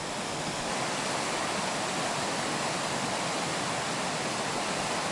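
Steady rush of water pouring over a reservoir overflow weir and churning in white water below it.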